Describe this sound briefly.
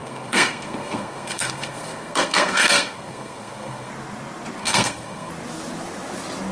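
Mechanical clicks and clacks of a Sharp RT-1157 cassette deck being loaded.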